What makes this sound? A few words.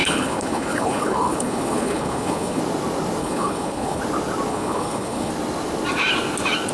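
bird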